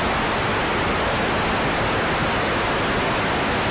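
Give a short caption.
Television static: a loud, steady hiss of white noise that cuts in suddenly and holds unchanged, the sound that goes with a screen of snow.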